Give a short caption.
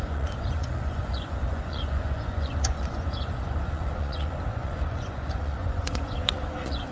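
Steady low rumble of road traffic, with faint scattered clicks of metal fittings being handled.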